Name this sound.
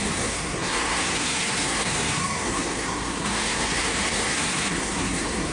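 carpet cleaner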